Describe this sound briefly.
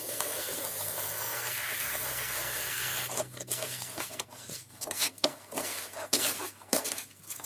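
Airbrush spraying paint in short bursts of air hiss.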